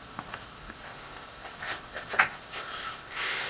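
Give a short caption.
A few faint scattered knocks and clicks.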